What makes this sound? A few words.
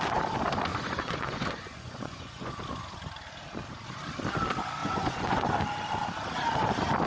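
wind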